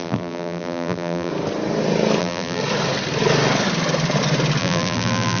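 Small 110cc ATV engine running as it is ridden, growing louder as it approaches, its pitch rising and falling with the throttle before steadying near the end.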